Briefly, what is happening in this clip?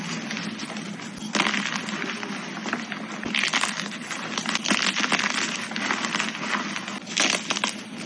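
Dyed gym chalk blocks crushed and crumbled by hand into powder: a steady run of crunching and crackling with many small sharp snaps.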